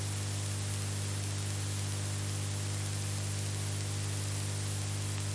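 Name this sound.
electrical hum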